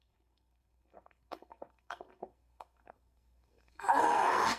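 Close-up mouth sounds of someone chewing moist strawberry cake: soft wet smacks and clicks. About four seconds in, a loud open-mouthed burp lasts under a second.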